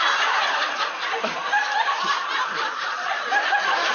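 Audience laughing: many people at once, loud and sustained, with scattered voices mixed in.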